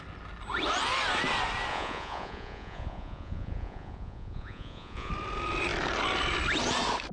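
Arrma Vorteks 3S RC truck's brushless electric motor whining as the truck is driven hard on asphalt: a sharp rising whine about a second in that wavers with the throttle, then a second run from about five seconds in that climbs to a high whine and cuts off suddenly.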